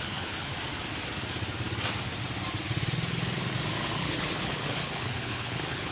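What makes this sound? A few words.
motorbike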